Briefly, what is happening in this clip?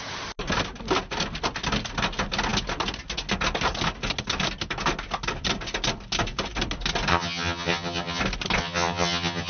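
Hailstones pelting a car's roof and windscreen, heard from inside the car: a dense, uneven clatter of hits over a low rumble.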